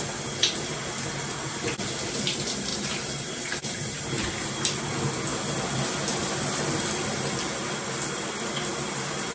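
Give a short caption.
Shower spray running steadily, the water falling on hair and skin as the hair is rinsed, with a few small splashes.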